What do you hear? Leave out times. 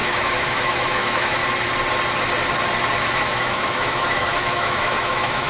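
Electric espresso grinder running steadily, its burrs grinding coffee beans straight into a portafilter with a constant whirring grind and motor hum.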